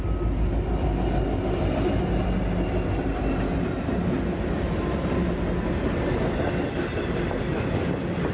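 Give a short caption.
Freight trains passing behind diesel locomotives, their engines running with a steady rumble and the wheels clicking over rail joints.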